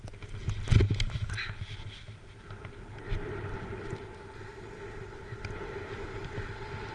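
Snowboard sliding and turning down a snow slope, its edges scraping the snow, with a loud scrape about a second in and a steady hum under the rest. Wind rumbles on the GoPro's microphone throughout.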